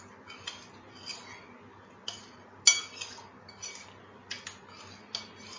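Metal spoon stirring custard powder into milk in a ceramic bowl, with scattered light clinks of the spoon against the bowl and one louder clink about two and a half seconds in.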